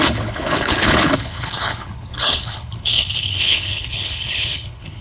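Footsteps crunching through dry fallen maple leaves: four irregular crunches in the first two and a half seconds, then a softer rustling hiss.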